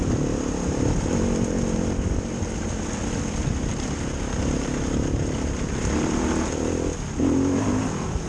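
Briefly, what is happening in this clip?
Dirt bike engine running under load close to the microphone, its pitch rising and falling as the throttle opens and closes.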